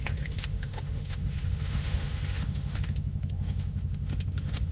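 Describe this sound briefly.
Water splashing and sloshing in many small irregular splashes, as in hand fishing in shallow water, over a steady low rumble.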